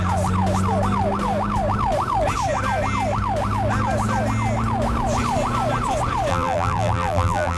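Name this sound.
siren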